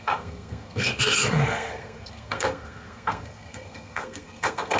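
Scattered light clicks and scrapes of metal on metal as the centre screw is put through a chrome bath-waste plug grate and started into its thread, with a sharper knock near the end.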